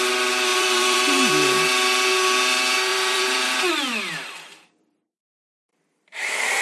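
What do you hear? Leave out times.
Power drill boring into wood, in three separate takes.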